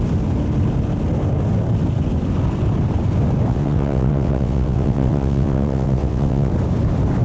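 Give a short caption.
Supercar engine heard from onboard during an acceleration run.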